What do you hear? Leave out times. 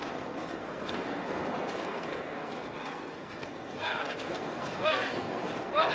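Steady rush of surf and wind.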